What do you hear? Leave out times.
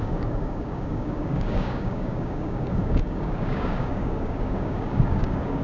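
Hyundai Tucson JM's 2.0-litre petrol inline-four engine heard from inside the cabin while driving, with steady low tyre and road rumble.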